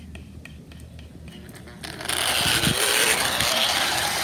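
Model steam locomotive starting to run about two seconds in: a steady whirring rattle of its small electric motor and wheels on the track, after a few faint clicks. It is running again now that hair has been cleared from its drive wheels.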